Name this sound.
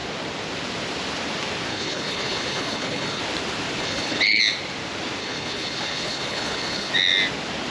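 wind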